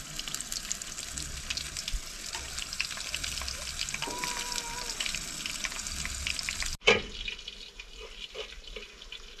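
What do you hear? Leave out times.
Fish frying in oil in a pan, a steady sizzle with scattered clinks of a metal spoon against the pans.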